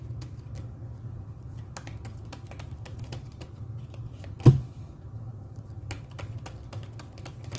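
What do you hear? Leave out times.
Tarot cards being shuffled and dealt onto a table: a run of quick, light clicks and flicks.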